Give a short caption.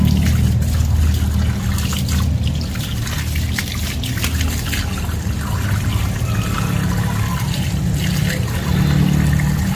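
Water from a garden hose running and splashing steadily onto a wet puppy's fur and the concrete ground during a bath.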